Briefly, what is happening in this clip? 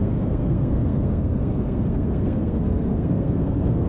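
Steady rush of wind and road noise while riding a motorcycle along a highway at speed.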